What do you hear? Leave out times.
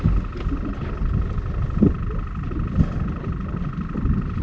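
Wind buffeting the microphone aboard a motorboat, a steady low rumble.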